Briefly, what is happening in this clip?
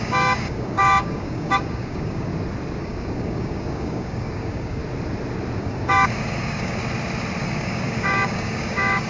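Steady rushing hiss of water shooting from a sheared fire hydrant, with short beeps in groups of two or three sounding several times over it.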